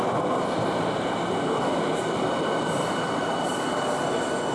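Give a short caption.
Electric commuter train moving at an underground station platform.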